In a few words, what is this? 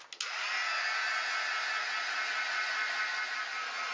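heat gun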